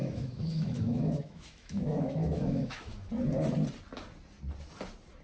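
Golden retrievers growling in a towel tug-of-war: three low growls of about a second each, followed by a few light clicks and scuffles.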